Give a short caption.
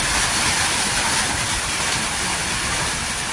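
Steady heavy rain, an even, unbroken hiss.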